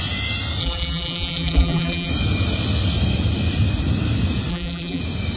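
MiG-23BN's single Tumansky R-29B-300 turbojet running during a ground engine test as the jet taxis: a loud, steady jet hiss that eases off slightly toward the end.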